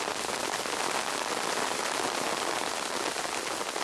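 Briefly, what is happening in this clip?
Steady rain falling on a pond and the surrounding grass and trees.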